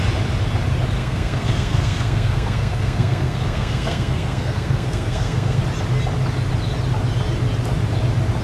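Diesel locomotive engine running with a steady low drone as the helper unit pushes at the rear of a loaded freight train, growing slightly fainter as it moves away.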